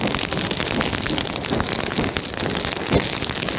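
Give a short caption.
Lump charcoal pile being fanned with a metal plate as it catches.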